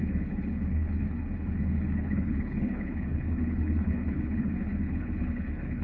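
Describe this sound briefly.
UH-60 Black Hawk helicopter running on the ground: the steady whine of its twin T700 turboshaft engines over the rapid low beat of the turning rotor.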